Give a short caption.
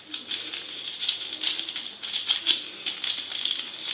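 Hands rubbing and tossing dry flour, ground almonds and sesame seeds in a clay bowl, a soft run of small scattered ticks and rustles, with the crinkle of a paper sachet being handled.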